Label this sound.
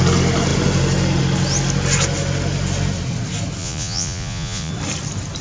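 engine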